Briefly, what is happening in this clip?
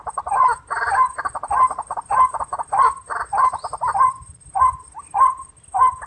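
White-breasted waterhen calling.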